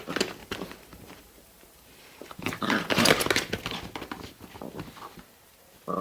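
Small dog playing rough, growling and snuffling as it roots and tugs at a cloth sheet, in two bursts, with one short bark near the end.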